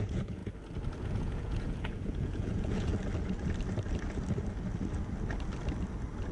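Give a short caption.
Steady wind buffeting the microphone on a moving electric wheelchair-bike attachment, heard as a dense low rumble.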